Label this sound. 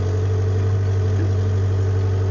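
excavator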